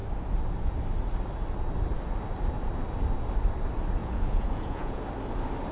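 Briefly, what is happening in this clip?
Wind buffeting the camera microphone over a steady outdoor rumble, with no clear single source.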